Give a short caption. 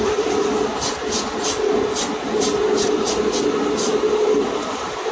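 Spray booth extraction fan running with a steady hum.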